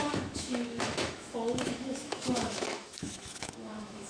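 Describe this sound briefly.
Low, mumbled speech over repeated sharp clicks and knocks of VHS tapes and their cases being handled and shuffled.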